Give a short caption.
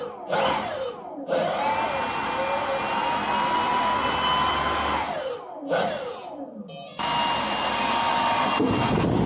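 A 3D-printed ducted fan driven by a brushless (BLDC) motor running with a steady electric whine and rush of air, its pitch dropping sharply and recovering several times as the speed sags.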